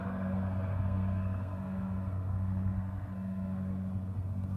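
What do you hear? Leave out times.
Twin-engine propeller flying boat passing low overhead.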